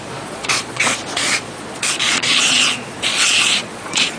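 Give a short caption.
Chisel nib of a Pilot Jumbo marker rubbing across paper as letters are written: a run of short scratchy strokes.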